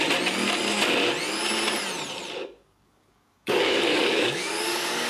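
High-power personal blender motor running in two bursts, pulsed by pressing the cup down onto the base, to grind chickpeas, tahini, lemon juice and garlic into hummus. The first burst stops about two and a half seconds in and the second starts under a second later, its whine rising and falling in pitch.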